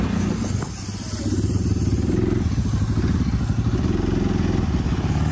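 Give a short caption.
Quad bike (ATV) engine running as it is ridden slowly over rough grass, its note shifting up and down with the throttle.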